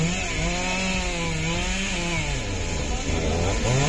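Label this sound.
engine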